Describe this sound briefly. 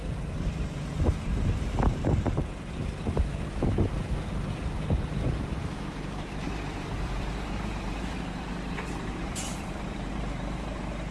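2005 Scania R420 tractor unit's 12-litre straight-six diesel idling steadily.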